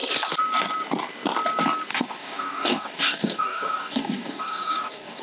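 A reversing alarm beeping about once a second, a steady single-pitched beep of about half a second each time, with scattered clicks and rustles of gear being handled.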